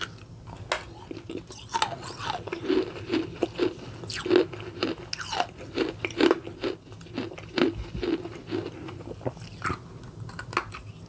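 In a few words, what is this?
clay chewing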